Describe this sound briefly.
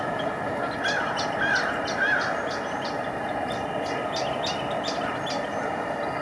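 Brown-headed nuthatch calling.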